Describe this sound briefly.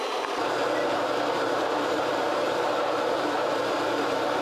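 Water from a hose rushing steadily into galvanized ice-block cans, filling them for freezing, over a steady machinery hum. The sound shifts abruptly a few times.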